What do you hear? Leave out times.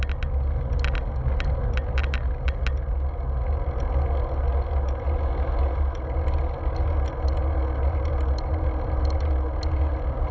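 Wind rumbling over the microphone of a handlebar-mounted action camera on a moving road bike, with tyre and road noise underneath.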